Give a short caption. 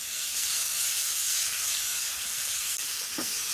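Mutton frying in hot oil on a flat metal tray, sizzling loudly while a metal slotted spatula stirs and scrapes it, with clicks of the spatula against the pan.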